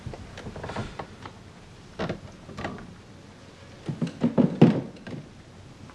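Scattered knocks on wood: a few light raps at first, then a denser, louder cluster about four and a half seconds in, like hands rapping on wooden desks.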